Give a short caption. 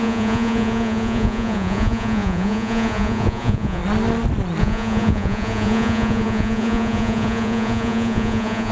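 Quadcopter's electric motors and propellers whining steadily, heard close up from the drone's own camera. The pitch dips and surges again and again as the motors work against high wind.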